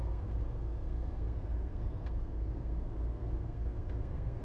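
Steady road and engine noise of a car driving at freeway speed, heard from inside the cabin as a low, even rumble.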